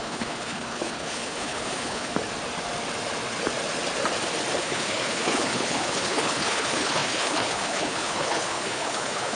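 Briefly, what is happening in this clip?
Hot-spring water rushing and gurgling along a stone-lined runoff channel.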